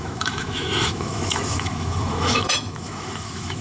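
A person eating a spoonful of soup: mouth and chewing sounds with a few small clicks of the spoon, the sharpest about two and a half seconds in.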